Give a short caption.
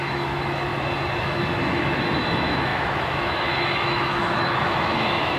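Jet engines of a Boeing VC-25A (Air Force One 747) running on the runway.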